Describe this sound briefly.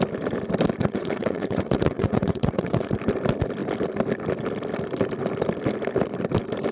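Bicycle rattling over cobblestones, picked up by a Garmin VIRB action camera riding on it: a continuous, dense clatter of jolts over a steady rumble.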